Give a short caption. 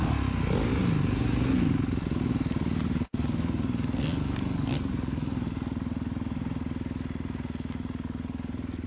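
Dirt bike engine running steadily.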